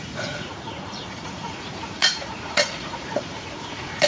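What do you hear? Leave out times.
A cleaver striking a thick round wooden chopping board.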